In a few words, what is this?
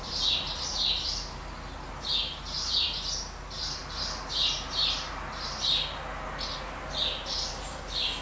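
animal chirping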